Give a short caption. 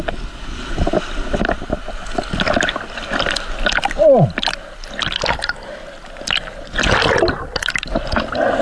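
Water sloshing and gurgling around a GoPro as the swimmer moves through the water, with many irregular splashes and knocks.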